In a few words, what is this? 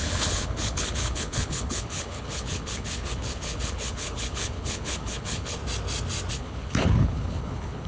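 aerosol spray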